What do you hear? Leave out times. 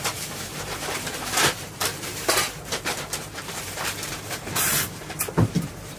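Scattered light clicks and knocks.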